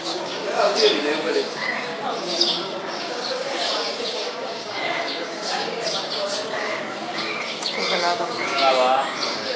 Street/ ၂၈လမ်း, Mandalay, Myanmar (Birma) - ein daw yar pagoda mandalay
ein daw yar pagoda mandalay. birma.
27 February 2020, 09:49